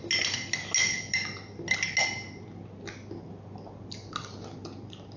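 Metal teaspoon stirring a drink in a ceramic mug, clinking against its sides: about eight ringing taps in the first two and a half seconds, then only a few faint ticks.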